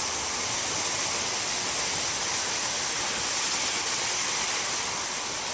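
Steady rushing of water from a storm downpour and flooded street, an even hiss with no let-up.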